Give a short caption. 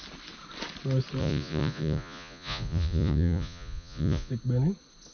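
Men talking, their words not made out.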